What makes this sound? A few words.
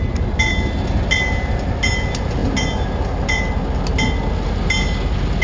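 locomotive bell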